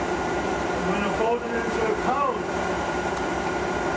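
Steady mechanical drone of a running alternator rig: a car alternator, modified with its diodes removed to give three-phase AC, spinning, with a fast low pulsing underneath and a faint steady whine above.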